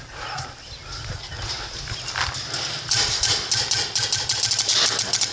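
Paintball markers firing rapidly: a string of sharp pops, about eight to ten a second, starting about halfway through and running for over two seconds, over a low rumble.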